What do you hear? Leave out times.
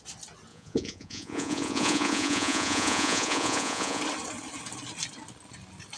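Hot cooking water and boiled izote flowers poured from a metal pot into a plastic strainer over a bucket, the water draining through.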